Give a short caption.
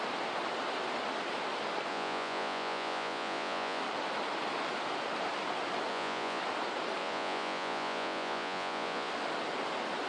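Steady rain falling on the plastic sheeting of a polytunnel, a dense even hiss with no separate drops standing out.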